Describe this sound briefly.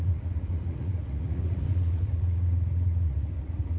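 City bus engine running with a steady low rumble, heard from inside the bus cabin while it moves slowly in traffic.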